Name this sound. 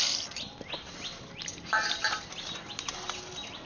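lentil washing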